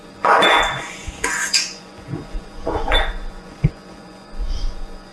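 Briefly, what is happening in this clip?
A metal spoon scraping and clinking against small glass jars as thick cheesecake filling is spooned into them. The scrapes and clinks come in separate short strokes, with a few soft knocks of jars on the counter.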